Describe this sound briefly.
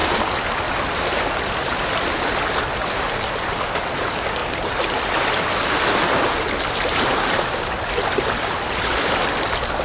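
Dental ultrasonic scaler running with its water spray against the teeth, a steady watery hiss that swells a little now and then as the tip chips thick tartar off the teeth.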